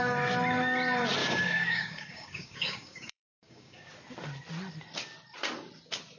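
A cow mooing: one long, steady, loud call that ends about a second in. After a short break, a bolo knife hacks through grass in about four sharp strokes, half a second apart.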